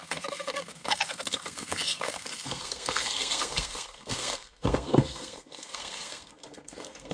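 Plastic packaging rustling and crinkling as a bag and plastic wrapping are pulled off a cardboard box, with a louder knock about four and a half seconds in.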